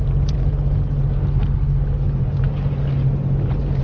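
Sea-Doo FishPro personal watercraft engine running steadily, a constant low hum with a little water and wind noise over it and a few faint clicks.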